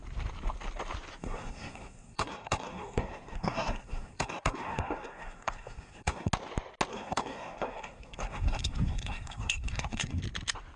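Semi-automatic pistol shots fired in quick pairs, a double-tap on each target, with pauses of a second or two between pairs while the shooter moves; about a dozen shots in all, the later ones softer.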